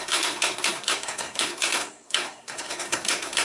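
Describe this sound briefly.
1960 Royal FP standard manual typewriter being typed on at a fast, steady pace: a rapid run of keystrokes with typebars striking the platen, broken by a few brief pauses.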